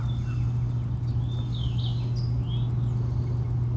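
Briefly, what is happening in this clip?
Wild birds calling.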